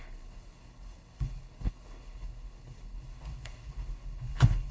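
A circuit board being handled and lowered into a vintage computer's metal card cage: a few short clicks and knocks as it meets the plastic card guides and chassis, the loudest two near the end.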